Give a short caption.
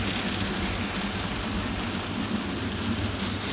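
OO gauge model goods train of four-wheeled wagons and a brake van running past on model track: a steady rolling rattle of small wheels on the rails, with a low steady hum underneath.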